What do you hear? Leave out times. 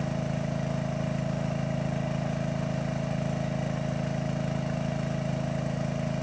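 Small engine driving a water pump, running steadily as it pumps water out of a pond.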